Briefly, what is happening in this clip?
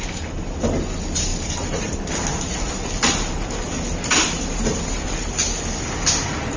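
About six sharp knocks and clatters at irregular intervals.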